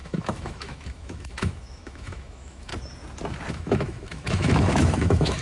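A dog's paws thudding on a wooden plank: a few separate footfalls, then a louder burst of thuds and rustling near the end as it leaps off into leafy plants.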